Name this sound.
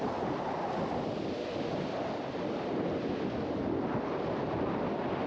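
wind and surf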